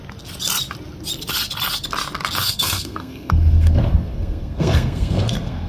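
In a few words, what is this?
scraping tool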